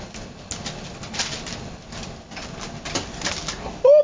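Irregular rustling with light knocks and clicks, several spread through the few seconds, from a toddler moving about and handling a toy stick.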